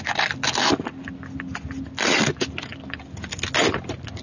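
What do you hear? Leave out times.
Handling noises of hands working on an electric bike: an irregular run of clicks, scrapes and rustles, with a few longer tearing sounds.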